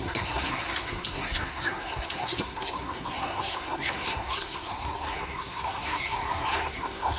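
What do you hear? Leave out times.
Several birds calling: a run of quick high chirps and repeated short lower calls, over a steady low drone.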